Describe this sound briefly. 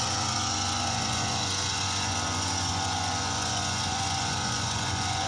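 Small petrol engine of a knapsack power sprayer running steadily at constant speed, pumping pesticide out through the spray lance.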